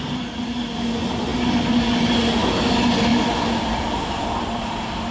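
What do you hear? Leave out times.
Avanti West Coast express train running past along the platform: the rumble of its wheels on the rails with a steady hum.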